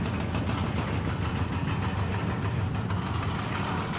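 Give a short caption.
High-reach demolition excavator (Hitachi ZX870 with telescopic boom) working: a steady diesel engine drone under a dense crackle of concrete crushing and debris falling.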